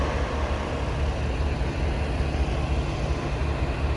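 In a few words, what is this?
truck engine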